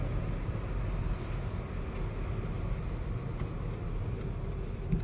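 Steady road noise inside a moving car: a low, even rumble of engine and tyres on asphalt.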